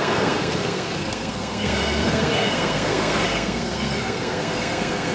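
Volvo L60F wheel loader's diesel engine running and manoeuvring at a distance, with a low rumble that swells for a couple of seconds in the middle. Its backup alarm beeps faintly as it reverses.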